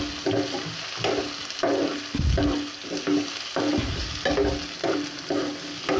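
Steel spoon stirring boiled mushrooms into fried onions in a non-stick frying pan, knocking and scraping against the pan every half second or so, each knock ringing briefly. Under it, the steady sizzle of the food frying in oil.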